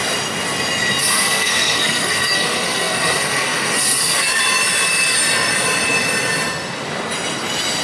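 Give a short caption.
Autorack cars of a freight train rolling past, wheels squealing against the rails. The squeal comes and goes in bouts over a steady rumble of the cars.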